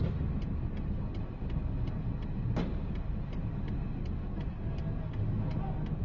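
Two hard blows of a metal water pipe against a taxi's window, about two and a half seconds apart, the first the louder. A steady rumble of street traffic runs underneath.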